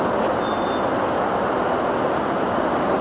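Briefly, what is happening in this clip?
Steady outdoor background noise, a constant even hiss, with many faint high ticks and a few short, faint high peeps scattered through it.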